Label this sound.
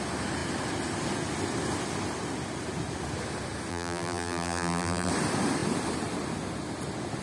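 ocean waves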